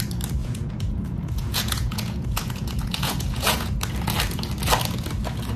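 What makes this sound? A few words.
foil wrapper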